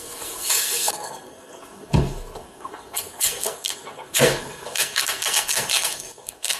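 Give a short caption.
Chef's knife chopping through a Korean radish on a wooden cutting board.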